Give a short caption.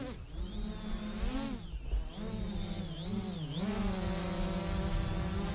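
Quadcopter propellers buzzing in a steady, many-toned hum.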